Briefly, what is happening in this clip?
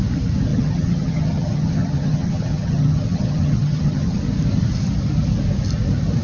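Wind buffeting an outdoor microphone, a steady low rumble.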